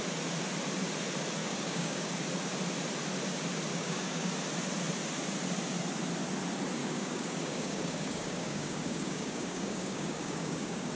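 Steady rush of a stream cascading over boulders in a small waterfall.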